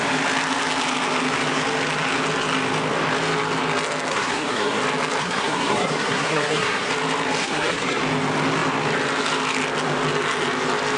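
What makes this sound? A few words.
race car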